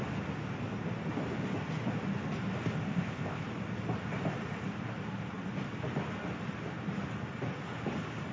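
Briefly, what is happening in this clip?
Passenger train coach running on the rails, heard from an open coach door: a steady rumble of steel wheels on track with clickety-clack over the rail joints.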